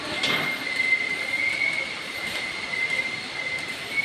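A steady high-pitched whine holding one pitch throughout, over a constant hiss.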